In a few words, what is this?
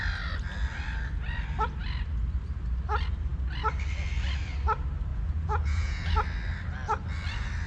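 waterfowl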